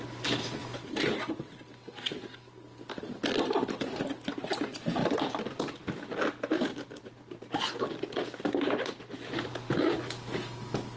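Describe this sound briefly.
Cardboard box and packaging being handled and rummaged through by hand during an unboxing: irregular knocks, scrapes and clicks.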